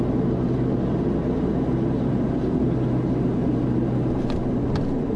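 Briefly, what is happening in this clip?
Steady cockpit drone of a Beechcraft King Air's twin turboprop engines and propellers, a low hum with a few held tones over engine and airflow noise, at approach power through final approach and touchdown.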